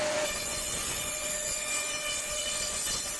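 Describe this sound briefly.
Double-end, four-spindle CNC tenoning machine running, its spindles giving a steady whine while the cutters machine tenons on the ends of wooden pieces. The dense cutting noise comes and goes in long stretches.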